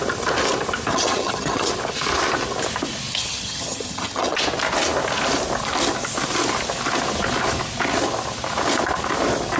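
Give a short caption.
Cashew nuts in their shells roasting in a wide pan over an open wood fire, crackling and popping steadily as the shells burn.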